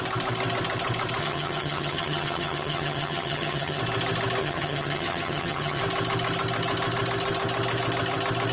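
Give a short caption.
Singer 15 sewing machine with a potted motor driving it directly through a worm gear, running at a steady speed and stitching through leather with a leather needle: a steady motor hum under a fast, even clatter of the needle and mechanism.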